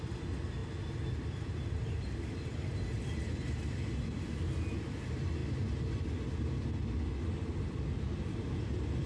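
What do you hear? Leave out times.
Passenger coaches of a departing diesel-hauled train rolling past at close range.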